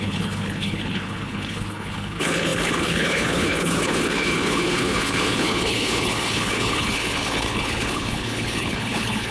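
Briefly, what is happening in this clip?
Diesel tractor engine running steadily under load while pulling a 7x7 disc harrow through field stubble.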